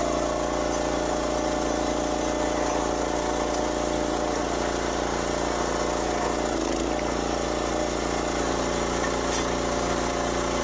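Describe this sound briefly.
YardMax 25-ton log splitter's small gas engine running steadily while the splitter is worked.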